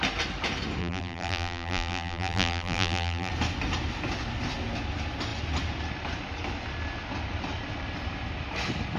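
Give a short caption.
Train running through a station yard: a steady low rumble of wheels on rail.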